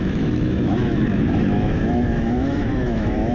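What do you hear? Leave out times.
2023 KTM 300 XC's fuel-injected 300 cc single-cylinder two-stroke engine under riding load, its pitch rising and falling repeatedly as the throttle is rolled on and off.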